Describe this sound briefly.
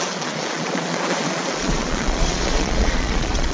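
Wind buffeting the microphone in uneven gusts.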